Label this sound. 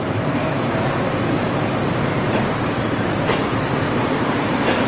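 electric train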